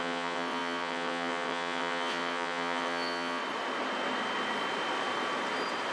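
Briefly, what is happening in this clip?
SNCF BB 17000 electric locomotive standing with its ventilation blowers running.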